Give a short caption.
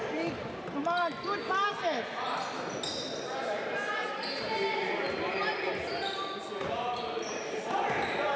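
A basketball being dribbled on a hardwood gym floor during a game, with voices calling out and the sound echoing around the large gym.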